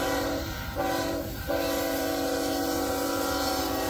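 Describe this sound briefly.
Approaching BNSF freight train's diesel locomotive air horn sounding the grade-crossing signal: two long blasts, a short one.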